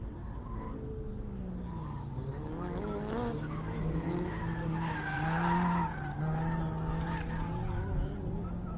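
Mini Cooper's engine revving up and down as the car is driven hard through an autocross course, with tyres squealing in the corners, loudest about five and a half seconds in.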